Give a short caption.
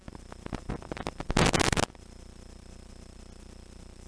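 Rally car at speed on a snowy stage, heard only through a heavily distorting microphone.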